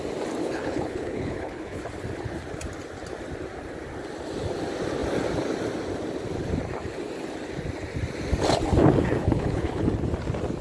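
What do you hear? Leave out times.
Waves breaking and washing over a cobble beach, with wind buffeting the microphone. A few short, sharp knocks stand out.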